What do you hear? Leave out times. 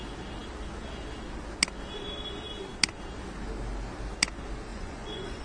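Computer mouse button clicking repeatedly as Photoshop Smudge-tool strokes are clicked and dragged.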